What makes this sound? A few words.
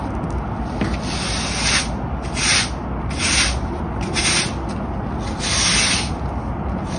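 broom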